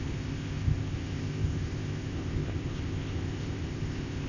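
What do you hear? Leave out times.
Ariens Sno-Thro snowblower's 5-horsepower Tecumseh Snow King engine running steadily while clearing snow, growing slightly fainter as the machine moves away.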